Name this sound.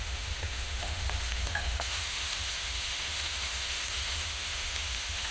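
frying food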